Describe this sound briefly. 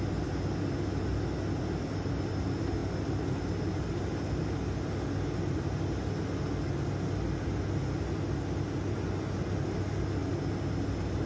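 Cockpit noise of an ATR 72-600's Pratt & Whitney PW127M turboprops: a steady propeller and engine drone with a strong low hum.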